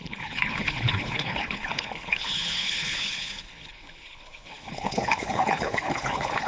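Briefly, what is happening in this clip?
A scuba diver breathing through a regulator, heard underwater.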